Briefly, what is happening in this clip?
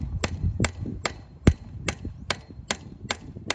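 Hammer blows driving a bearing into a new BMX frame.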